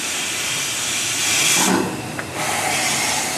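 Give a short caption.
Steam hissing steadily from a BR 2MT 2-6-2T steam tank locomotive standing in steam.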